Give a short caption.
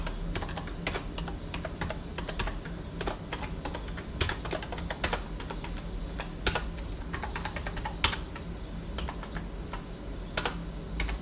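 Computer keyboard typing: irregular runs of keystrokes with short pauses, faint, over a low steady hum.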